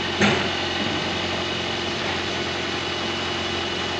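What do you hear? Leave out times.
Toyota four-cylinder VVT-i petrol engine idling steadily after being jump-started from a separate battery through jumper cables.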